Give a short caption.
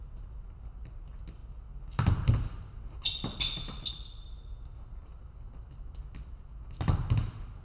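Fencing footwork in sneakers on a hall floor.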